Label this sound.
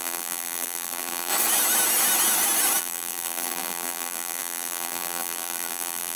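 laser engraver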